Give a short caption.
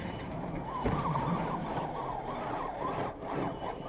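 Electric RC scale crawler's motor and geartrain whining as it climbs a loose sand mound, tyres churning the sand, with scattered clicks.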